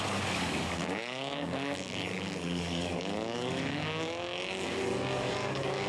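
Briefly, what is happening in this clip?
Several folkrace cars' engines revving hard as the pack races around a dirt track, their pitches rising and falling with each rev.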